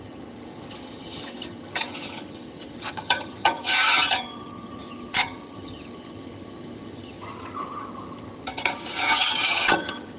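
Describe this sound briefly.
A hand handling a metal solar-panel mount.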